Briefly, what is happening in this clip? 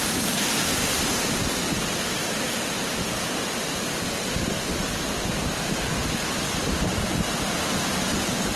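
Sea surf breaking and washing over a rocky shore in a steady wash of noise, with wind buffeting the microphone in low gusts.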